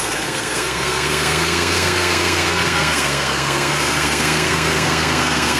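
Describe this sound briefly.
Deutz-Fahr tractor's 140 hp diesel engine working under load, pulling a five-furrow plough, with a steady engine note.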